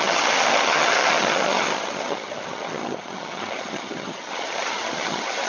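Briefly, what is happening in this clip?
Sea surf washing and breaking against rocks, with wind on the microphone.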